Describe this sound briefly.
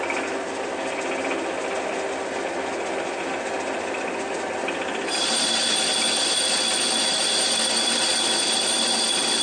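Raglan 5-inch metal lathe running steadily with its spindle and gear train whining.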